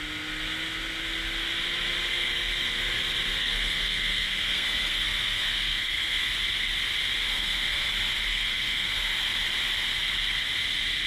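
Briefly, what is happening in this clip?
Snowmobile engine running at trail speed under a steady rushing hiss.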